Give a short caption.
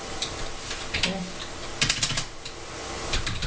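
Typing on a computer keyboard, keystrokes clicking in irregular runs with short pauses between them as commands are entered.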